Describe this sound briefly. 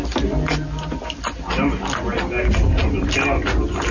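Close-up chewing of a mouthful of Mexican takeout food, a run of small wet mouth clicks and smacks, with a fork picking through the food in a paper-lined takeout container.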